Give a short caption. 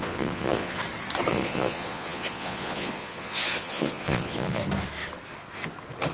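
Plastic door-trim clips clicking and the car's door trim panel knocking and rustling as it is pried loose by hand, with scattered sharp clicks.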